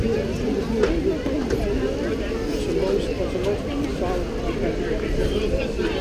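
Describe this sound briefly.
Spectators and players talking at once around a baseball field: an unbroken babble of indistinct voices.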